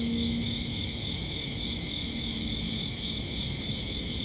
Soundscapes > Urban
NIGHT IN OLD SUBURBIA MS
What it sounds like from my front walk at 3am. Recorded with a Zoom H2N. There is an XY complement
horn, night, train, suburbia, crickets, Train-horn